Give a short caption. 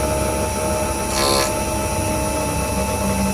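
CNC milling machine cutting a connecting rod under flood coolant: a steady whine from the spindle.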